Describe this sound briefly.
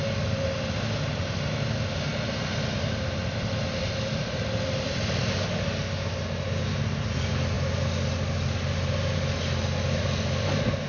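Komatsu PC360LC tracked excavator's diesel engine running steadily as it digs and swings loads of dirt, with a steady whine above the engine note.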